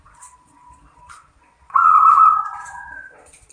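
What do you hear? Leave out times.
Zebra dove (perkutut) cooing.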